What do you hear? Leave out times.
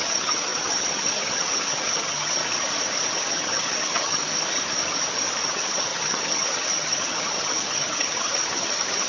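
Steady high-pitched insect chorus that holds one unbroken pitch, over an even rushing hiss, with a couple of faint brief clicks.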